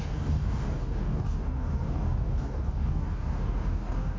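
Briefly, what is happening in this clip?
Steady rumble of a car on the move: engine and road noise, heavy in the low end.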